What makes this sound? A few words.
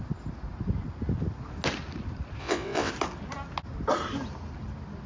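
catcher's mitt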